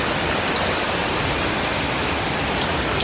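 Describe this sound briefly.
Heavy rain falling steadily.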